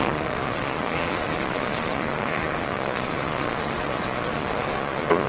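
Gloved hand rubbing a wipe along a freshly glued oak joint to clear glue squeeze-out, over a steady background hiss. Two short sharp sounds near the end.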